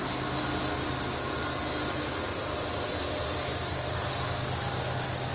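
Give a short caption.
Norfolk Southern freight train led by two GE diesel locomotives approaching.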